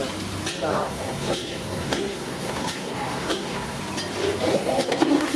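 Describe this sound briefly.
A metal ladle stirs and scrapes through a large pan of sizzling food for street-stall vegetable pulao, with irregular clinks against the pan over a steady frying hiss.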